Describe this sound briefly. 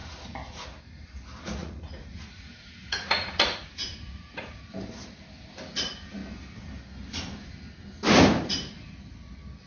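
Unpacking sounds: a cardboard box rustled and handled.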